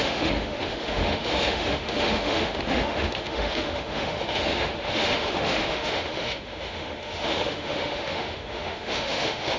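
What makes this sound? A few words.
fabric rustle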